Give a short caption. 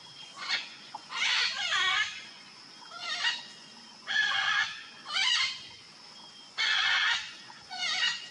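Red-and-green macaw giving loud, harsh squawks, about twenty calls, often in quick pairs. A steady high thin tone runs underneath.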